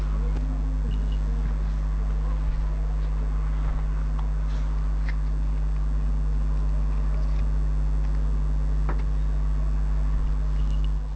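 A loud, steady low hum, with faint scattered clicks and distant voices over it; the hum drops a little near the end.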